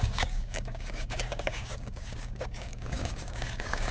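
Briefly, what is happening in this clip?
Cardboard trading-card hobby box being opened and handled by hand: a continuous run of scrapes, rustles and small clicks as the box is worked open and its foil packs are got at.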